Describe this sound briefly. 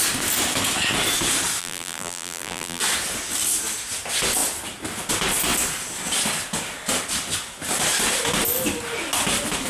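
Sparring in a boxing ring: gloves landing punches and blocks, and feet shuffling and stamping on the ring floor, in a run of irregular slaps and thuds.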